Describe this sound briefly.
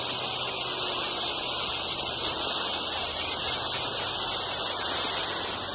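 Steady rushing hiss of wind on the microphone and churning wake water alongside a cruising houseboat, with a low steady hum underneath.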